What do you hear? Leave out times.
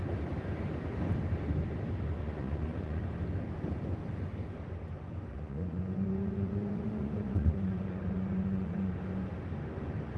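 Road and engine noise of a moving car heard from inside the cabin: a steady low rumble.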